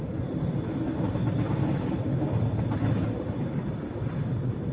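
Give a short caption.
Battambang norry (bamboo train) running along the rails: the steady drone of its small engine mixed with the rattle and clatter of its wheels on the track.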